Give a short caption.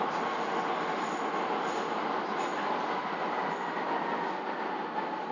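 Docklands Light Railway train running at speed through a tunnel, heard from inside the carriage: steady wheel-on-rail rumble with a motor whine.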